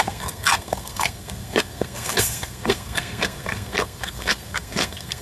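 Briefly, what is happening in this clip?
Close-miked chewing of a mouthful of hayashi rice.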